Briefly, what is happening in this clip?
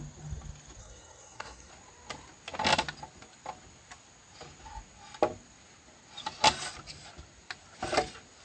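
Bamboo poles knocking and clacking as they are handled and fitted onto a bamboo frame.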